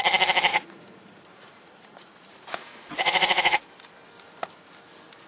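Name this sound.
goat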